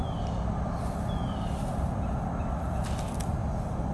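Outdoor background noise, a steady low rumble, with a few short, high, falling bird chirps in the first second and a half and a brief run of faint crackles about three seconds in.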